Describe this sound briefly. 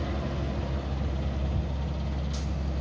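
John Deere tractor diesel engines running steadily under load while a tipping silage trailer is raised to unload.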